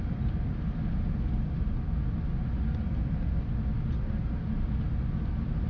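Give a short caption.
Steady low rumble inside the cabin of a Boeing 777-300 airliner taxiing slowly, with its engines at low taxi power and a faint steady whine coming and going above the rumble.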